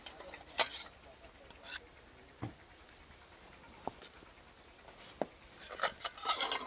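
Steel ladle scraping and tapping against a steel cooking pot and steel plates while cooked semolina is served out: scattered light clicks, the sharpest about half a second in, and a longer scrape near the end.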